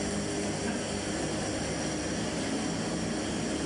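Steady mechanical drone with a low hum, unbroken, with no knocks or sudden events.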